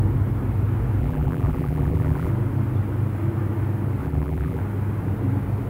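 Steady low hum with a noisy background.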